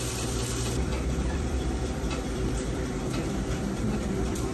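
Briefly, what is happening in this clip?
A few faint light clicks of a spatula against a skillet and plate over a steady low hum.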